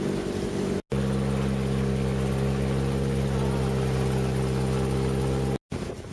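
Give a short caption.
Wooden Mekong river tour boat's engine running steadily and loudly.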